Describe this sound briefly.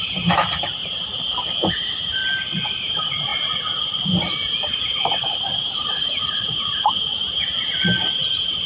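Steady high drone of insects from the mangroves.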